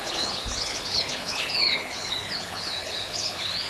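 Garden birdsong: a run of short, high chirps and whistling phrases, some gliding up or down, over a steady low background hum.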